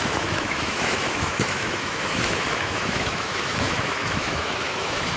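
Shallow, stony river running, a faint steady rushing hiss, with a few soft taps of footsteps on the path.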